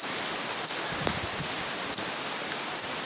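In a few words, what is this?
chirping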